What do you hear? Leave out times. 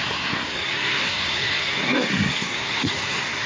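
Food frying in a pan over an open wood fire: a steady low sizzle.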